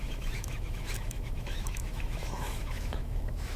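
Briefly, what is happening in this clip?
Water lapping and sloshing against a plastic fishing kayak's hull over a steady low rumble.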